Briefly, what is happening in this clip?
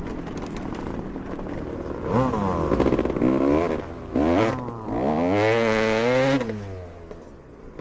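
Dirt bike engine heard from an onboard camera while racing, its pitch rising and falling over and over as the throttle opens and closes and gears change, with knocks and rattles over rough ground.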